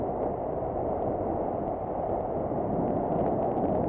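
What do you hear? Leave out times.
Steady rush of wind and rolling noise on a bicycle-mounted camera's microphone while riding, with faint scattered ticks and rattles.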